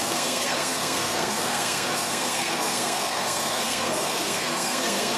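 NJP-400C/800C automatic capsule filling machine running, a steady, even mechanical noise that does not change.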